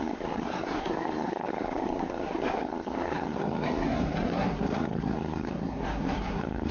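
Tabby kitten purring steadily while held and stroked.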